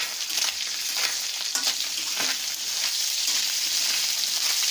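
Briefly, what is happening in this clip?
Small fish sizzling as they fry in hot mustard oil in a metal kadai.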